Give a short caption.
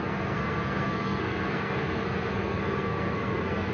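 Bitelli BB650 asphalt paver's diesel engine running steadily under a constant high whine.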